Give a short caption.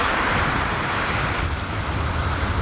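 Twin General Electric GE90 jet engines of a taxiing Boeing 777-300ER running at low taxi thrust: a steady jet roar.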